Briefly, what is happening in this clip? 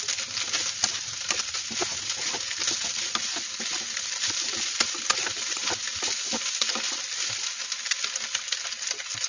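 Soya chunks sizzling as they fry in a little mustard oil in a nonstick pan, a steady hiss full of small crackles, while a wooden spatula stirs and turns them.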